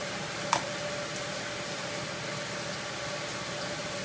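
A steady mechanical hum with a thin constant tone in it, and one short sharp click a little under a second in.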